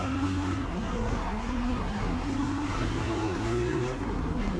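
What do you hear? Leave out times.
Drift car's engine heard from inside the cabin, revving up and down again and again while the tyres squeal and skid through the slides.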